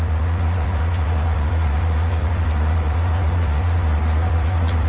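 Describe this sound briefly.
A steady low hum, with scattered faint metallic clicks from a screwdriver and small wrench working on the injector fittings of an open common-rail diesel cylinder head.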